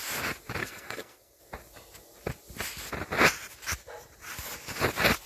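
Handling noise close to the microphone: a DC power cable and barrel-plug adapter fumbled in one hand over a fleece blanket, rustling and bumping in irregular bursts, the loudest about three and a half and five seconds in.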